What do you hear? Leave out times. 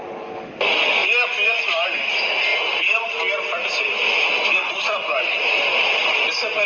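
A man speaking Hindi, played through a television's speaker and picked up off the set, so the sound is thin and tinny.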